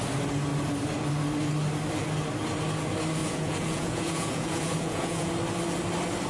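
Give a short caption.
Historic electric tram under way, its traction motors whining in a slowly rising pitch as it picks up speed, over the running rumble of the wheels on the track.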